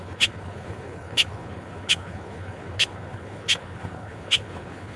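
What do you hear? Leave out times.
Birds calling in bushland.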